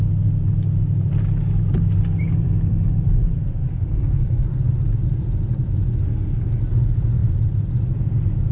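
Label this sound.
car engine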